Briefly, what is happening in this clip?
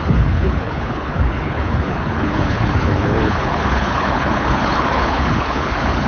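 Steady city traffic noise, a low rumble with a haze of road sound.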